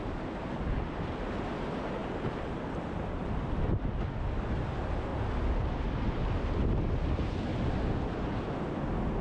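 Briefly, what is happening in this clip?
Whitewater rapids rushing steadily, heard close from a kayaker's PFD-mounted camera, with low rumbling buffeting on the microphone.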